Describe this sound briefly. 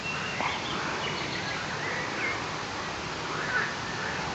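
Birds chirping and calling in short, scattered notes over a faint hiss, with the low buzz of honey bees foraging on the flowers coming and going.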